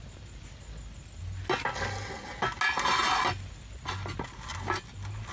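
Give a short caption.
Knocks and clinks on a metal cooking pot.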